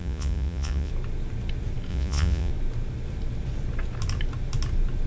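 Computer mouse clicking: a handful of short, sharp clicks at uneven intervals, some in quick pairs, over a low steady hum.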